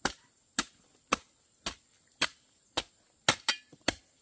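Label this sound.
chopping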